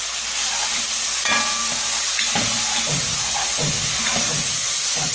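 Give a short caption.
Onions and ginger-garlic paste sizzling in hot oil in an aluminium pot, stirred with a plastic spatula.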